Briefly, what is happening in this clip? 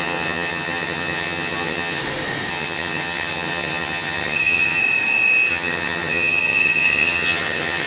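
Cabin noise inside a moving Zhong Tong articulated city bus: a steady rumble of engine and road with a constant high whine.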